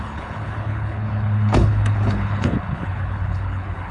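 Car door of a 2014 Toyota Corolla LE shut with a thump about halfway through, followed a second later by a lighter click of a door latch, over a low steady hum.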